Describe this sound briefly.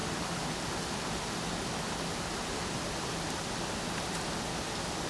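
Steady, even hiss with a low constant hum under it; no distinct chewing or crunching sounds stand out above it.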